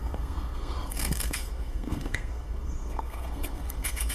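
Kitchen knife scraping and paring the thick green skin off a raw banana, in a few irregular short scraping strokes.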